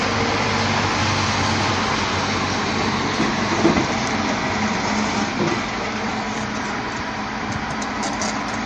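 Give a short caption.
Garbage truck running with its compactor working, a steady hum under it, and knocks and clatters as bulky waste is thrown in and crushed.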